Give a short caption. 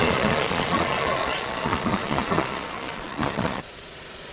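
Southern Class 377 Electrostar electric multiple unit passing along the platform, its traction motors whining with a rising pitch as its wheels clatter over the rail joints.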